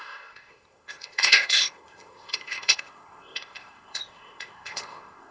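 A metal wrench clinking against the starter motor's mounting bolt and bracket as the bolt is tightened: a loud cluster of ringing clinks about one and a half seconds in, then lighter single clinks every half second or so.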